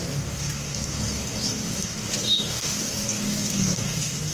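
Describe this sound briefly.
Sliced onions and green chillies frying in oil in an iron kadhai over a wood fire: a steady sizzle with fine crackles.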